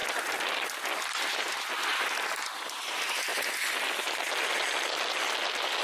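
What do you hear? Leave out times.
Rain falling in a thunderstorm, a dense hiss of many small drop ticks.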